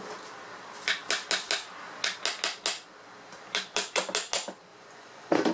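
Hammer tapping on an electric motor's metal housing and shaft to knock the rotor loose during disassembly: three quick runs of sharp metallic taps, four or five taps each.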